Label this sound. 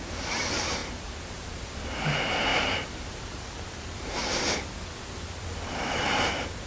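breathing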